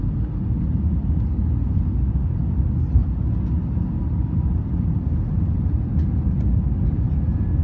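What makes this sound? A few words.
airliner cabin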